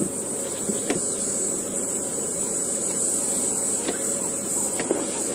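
Steady high-pitched chirring of insects in the bush, with a few faint clicks or snaps now and then.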